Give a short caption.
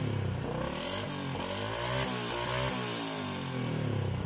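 Yamaha SRX400's single-cylinder four-stroke engine being revved with repeated throttle blips, each rev rising and falling quickly.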